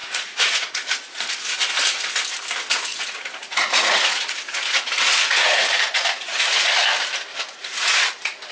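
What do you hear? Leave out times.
Plastic bag of cauliflower florets crinkling while florets are taken out and dropped into a measuring cup.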